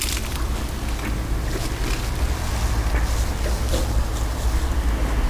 Grožnjan, Croatia - situation with two cats
two cats, one of them silent, walk, cars and toot, passer by, trash can, dry leaves
28 December 2012